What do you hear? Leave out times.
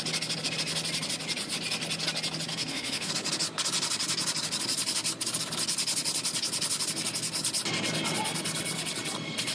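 Body filler on a quarter panel being hand-sanded with sandpaper and a sanding block.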